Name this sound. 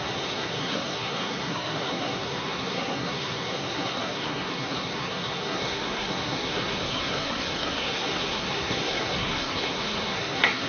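river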